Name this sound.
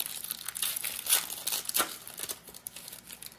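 card pack wrapper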